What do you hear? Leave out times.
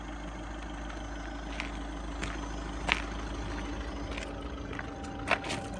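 Audi A1 2.0 TDI's four-cylinder diesel engine idling steadily, with a few short sharp crunches of footsteps on gravel.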